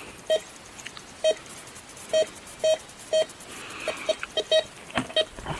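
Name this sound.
metal detector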